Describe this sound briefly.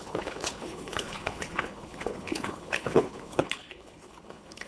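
Close-miked eating: several people biting into and chewing grilled chicken legs, a steady run of wet smacks and small clicks.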